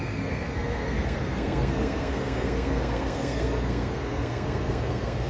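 Metro-North M8 electric multiple-unit train running along the platform: a steady rumble of wheels and running gear with a low hum. A high whine fades away in the first second.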